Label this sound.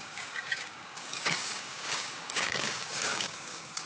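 ferro rod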